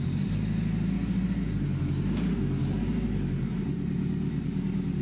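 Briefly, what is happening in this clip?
Turbocharged Honda Civic Type R FN2's 2.0-litre four-cylinder engine running after sitting for about seven months, its revs rising and falling unevenly.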